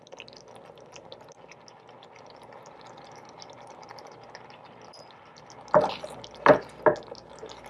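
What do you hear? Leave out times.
A small wooden spatula stirring thick coconut-milk and shrimp-paste sauce in a miniature metal pan. Scattered sharp clicks and taps of wood on metal come in three bunches, over a soft wet sound of the thick sauce being worked.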